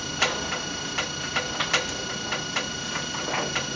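Felt-tip marker writing on a whiteboard: a dozen or so faint, short ticks and scratches at irregular intervals as the tip taps and strokes across the board.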